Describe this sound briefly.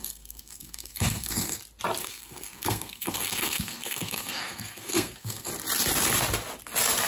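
Clear plastic wrap crinkling as it is pulled and peeled off a cardboard box by hand, in irregular crackling handling noise.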